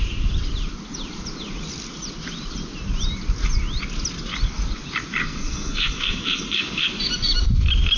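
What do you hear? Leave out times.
A chorus of frogs croaking in repeated bouts of fast, pulsed rattling calls. Loud low rumbling thumps come and go between and under them.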